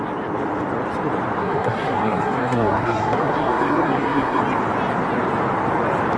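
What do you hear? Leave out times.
Indistinct talking of spectators and players at a rugby match during a stoppage in play, a steady murmur of voices with no clear words.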